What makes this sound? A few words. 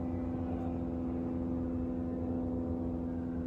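propeller plane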